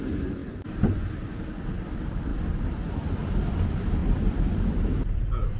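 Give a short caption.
Electric passenger train at a station platform: a low, steady rumble with outdoor air noise.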